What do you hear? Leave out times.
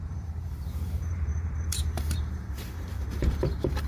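Needle-nose pliers and fingers working the bumper's plastic retaining tabs.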